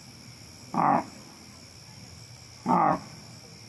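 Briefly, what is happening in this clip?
Coyotes calling from the woods.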